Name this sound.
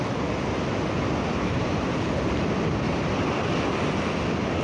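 ocean waves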